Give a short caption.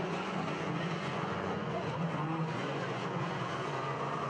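Several 2-litre banger racing cars running and revving together at a steady level, with tyres skidding on the track.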